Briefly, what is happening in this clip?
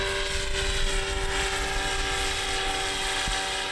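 Electric RC model airplane flying past, its motor and propeller giving a steady whine of several tones.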